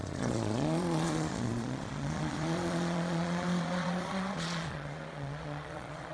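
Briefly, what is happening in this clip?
Rally car engine on a gravel stage, revving up and down several times as the driver works the throttle through the corner.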